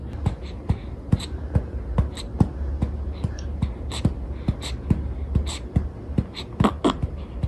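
A hand patting a newborn's back to bring up a burp, a steady run of short pats about two to three a second, over a low steady hum.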